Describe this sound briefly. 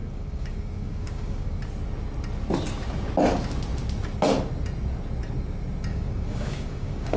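Cutlery tapping and scraping on china plates as pie is cut, served and eaten.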